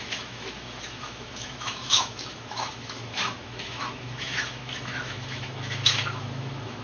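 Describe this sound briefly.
Potato chips crunching as they are chewed close to the microphone, in short, irregular crisp crackles, along with the rattle of chips being picked up by hand from a plastic tray.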